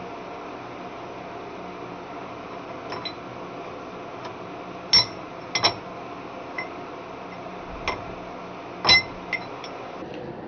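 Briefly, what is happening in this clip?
Sharp metal clinks and taps as steel jaw plates are handled and set against a cast-iron vise, over a steady machine hum.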